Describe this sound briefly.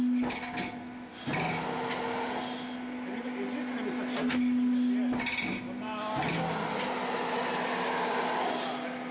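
Sheet-metal guillotine shear running with a steady hum.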